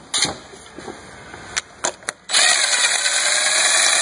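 A few light metal clicks as a socket extension and tool are fitted, then a DeWalt cordless drill runs steadily for about two seconds, spinning a spark plug socket on an extension to back a spark plug out of the engine.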